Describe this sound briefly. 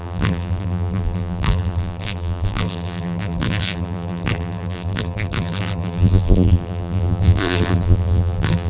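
Basketball being dribbled on an outdoor concrete court.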